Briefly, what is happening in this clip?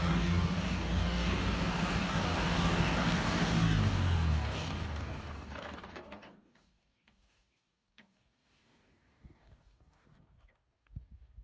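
Farm tractor engine running steadily.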